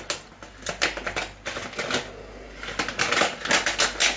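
Whole coriander seeds spooned from a plastic bag into the steel cup of an electric spice grinder: quick irregular clicks and rattles of seeds and spoon against the cup, with a short lull about halfway through.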